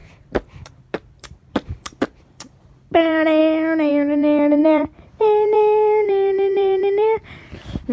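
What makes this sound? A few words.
humming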